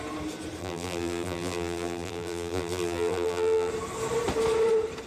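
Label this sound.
train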